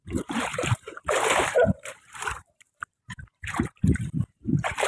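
Footsteps wading through shallow seawater, each step an irregular slosh and splash.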